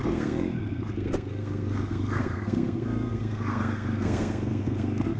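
A YCF 150 SM pit bike's engine runs under throttle as the bike is ridden. There is one sharp click about one and a half seconds in.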